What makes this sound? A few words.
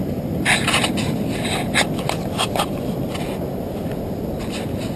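scraping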